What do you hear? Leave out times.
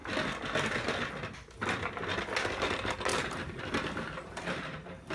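Plastic telephone pull toy clattering as it is dragged by its string across a hardwood floor, its wheels and parts rattling unevenly.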